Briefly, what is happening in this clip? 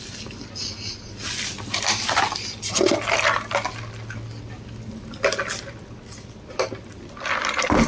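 Close-up chewing and crunching of McDonald's french fries, with irregular clicks and crinkles, some sharper and louder than others, as a hand works in the paper fry carton.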